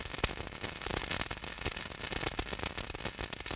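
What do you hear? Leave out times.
King prawns roasting on a bed of coarse salt in a hot cast-iron cauldron lid: a dense, steady crackle and popping of the heated salt and sizzling shells.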